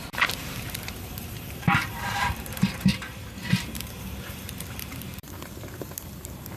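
Wood fire crackling under a large metal wok, with faint scattered ticks and a few louder knocks and pops between about one and a half and three and a half seconds in.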